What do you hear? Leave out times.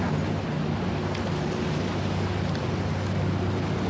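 Dog barking.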